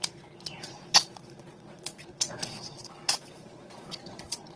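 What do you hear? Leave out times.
A person chewing prawn curry and rice, with irregular mouth smacks and clicks throughout.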